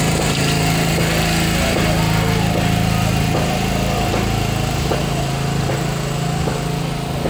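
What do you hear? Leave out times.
Small boat's engine running steadily, fading as the boat pulls away.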